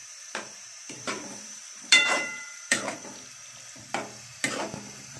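Spatula stirring liver in a thick tomato masala in a frying pan: a scrape about every 0.7 s over a faint sizzle. The loudest stroke, about two seconds in, clinks with a short metallic ring.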